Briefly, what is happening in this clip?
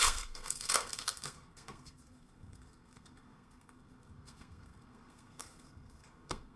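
Trading cards handled in the hands.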